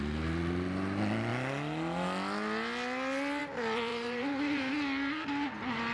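Sport motorcycle's engine accelerating hard away, its pitch climbing steadily for about four seconds, then dropping sharply at an upshift about halfway through and pulling on with another brief dip near the end.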